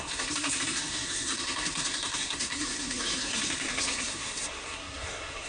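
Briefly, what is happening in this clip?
Raw chicken gizzards being dropped and pushed about by hand in a non-stick pot: soft wet patters and small crackling taps.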